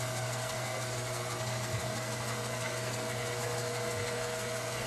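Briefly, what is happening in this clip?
Milling machine spindle running steadily as an end mill plunges through the wall of a metal shotgun-brake tube, cutting a port, with a constant hum and two steady tones.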